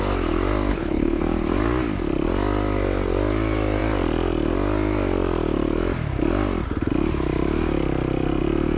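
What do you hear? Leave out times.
Yamaha YZ250F four-stroke single-cylinder dirt bike engine being worked on and off the throttle.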